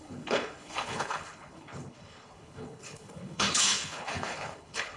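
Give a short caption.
A perforated slotted spoon clinking and scraping against a non-stick kadai and a plate as fried soya chunk kebabs are lifted out of the oil. Scattered light knocks.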